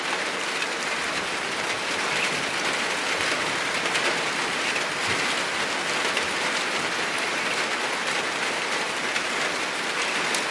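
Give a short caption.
Heavy rain falling steadily on a roof: an even hiss with individual drops ticking through it.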